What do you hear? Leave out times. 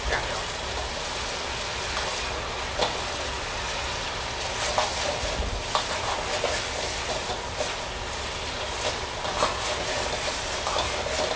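Red-braised pork belly and its thick sauce sizzling and bubbling in a hot wok as the sauce is reduced, with occasional clinks and scrapes of a metal ladle against the wok.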